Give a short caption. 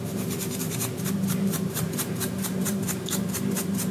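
A small brush scrubbing the USB charging port of a replacement charging board to clear dirt from the connector.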